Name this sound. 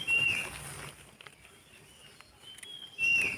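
bird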